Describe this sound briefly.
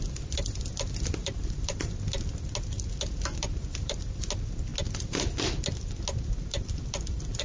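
Wood fire crackling in a fireplace: irregular sharp pops over a low rumble.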